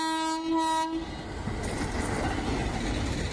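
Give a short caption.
Indian Railways express coaches rushing past at high speed, a steady roar of wheels on rail.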